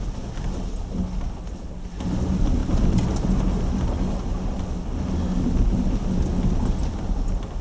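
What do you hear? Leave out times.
Jeep WK2 Grand Cherokee driving slowly over a rough dirt and rock trail, heard from inside the cabin: a steady low rumble of engine and tyres.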